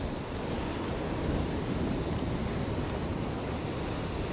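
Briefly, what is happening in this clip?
Heavy ocean swell surging and breaking against a sandstone rock ledge, washing in again and again.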